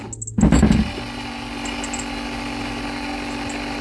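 12 V windscreen wiper motor from an old Mitsubishi Colt starting with a brief clatter about a second in, then running with a steady electric hum and no load on it.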